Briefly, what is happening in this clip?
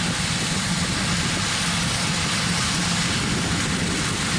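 Versatile 400 four-wheel-drive tractor pulling a Brent 882 grain cart and a John Deere S660 combine cutting soybeans, running together as one continuous, steady machinery drone with a low engine hum.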